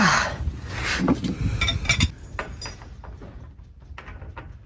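Steel combination wrench working a drain plug under a tractor: a loud, brief sound falling in pitch near the start, then several light metallic clinks over the next two seconds.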